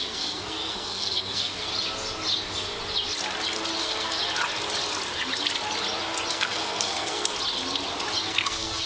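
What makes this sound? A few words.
bird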